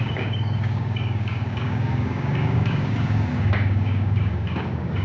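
Workshop noise: a steady low machine-like hum with irregular sharp taps and knocks over it, two of them stronger near the end.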